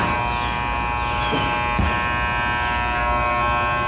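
Electric hair clippers running with a steady buzz while a head is shaved, with a sharp click a little over one and a half seconds in.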